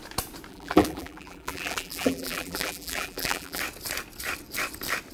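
Hand-held salt and pepper mill being twisted over a bowl of sliced potatoes, making an even run of gritty grinding crunches, about two or three a second. A single knock about a second in.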